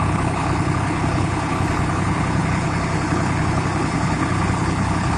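Tractor's diesel engine running steadily, driving a tractor-mounted backhoe as its bucket is raised with a load of soil.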